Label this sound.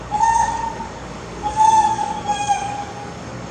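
monkey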